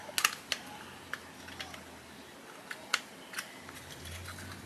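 Small irregular clicks and taps of fingers handling a little acrylic-cased FM radio kit, with a faint low hum underneath.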